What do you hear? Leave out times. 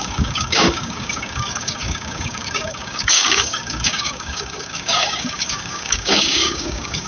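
Tractor engine running with a steady high hiss, broken several times by short, loud bursts of noise.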